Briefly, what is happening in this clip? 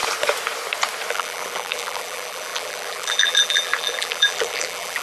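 A cat eating dry kibble from a ceramic dish, crunching it in irregular sharp bites.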